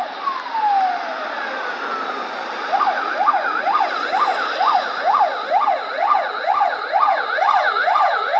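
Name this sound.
ambulance siren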